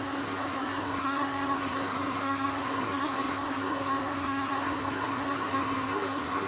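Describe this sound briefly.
Prestige induction cooktop running with a steel bowl of water on it.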